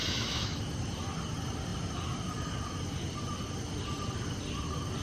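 A slow, deep breath drawn in through one nostril, ending just under half a second in, during alternate-nostril breathing. Then the breath is held and only a faint outdoor background with short, high chirps is heard, until a breath out begins at the very end.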